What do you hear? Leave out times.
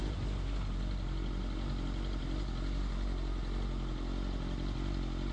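Kawasaki ZX-6R 636 inline-four engine with a Carbox racing exhaust. Its revs fall to a steady idle.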